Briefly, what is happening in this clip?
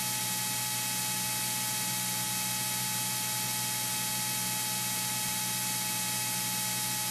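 Steady cockpit drone of a Cirrus SR22's six-cylinder piston engine and propeller in flight, heard as an even hiss with a low hum and a steady high whine, unchanging throughout.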